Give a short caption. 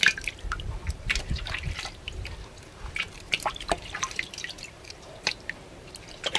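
Water splashing and dripping as hands swish grapes around in a large pot of water and lift dripping bunches out, stripping the grapes from their stems. Small splashes and drips come irregularly.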